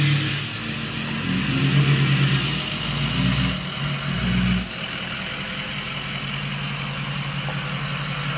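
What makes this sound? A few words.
diesel truck engine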